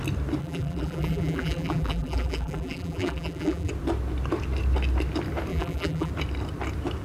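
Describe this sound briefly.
Close-up sound of a person chewing a large mouthful of KFC Double Down fried chicken burger.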